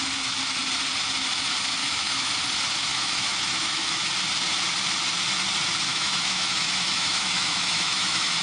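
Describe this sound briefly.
AgustaWestland HH-101 Caesar helicopter starting up on the ground, its turbine engines and rotors spooling up. The sound grows steadily louder as the rotors gather speed.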